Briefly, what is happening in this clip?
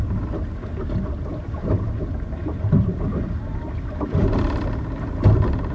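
Wind buffeting a microphone on open water: uneven low rumbling gusts, with a faint steady hum underneath.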